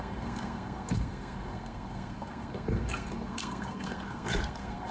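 Durian being pried apart by hand: soft wet squishing of the flesh and husk, with a few short knocks from the spiky husk segments, the loudest about a second, three seconds and four and a half seconds in.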